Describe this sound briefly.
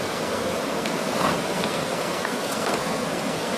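Water rushing steadily through the sluice gates of a canal lock as the chamber fills to raise the boat.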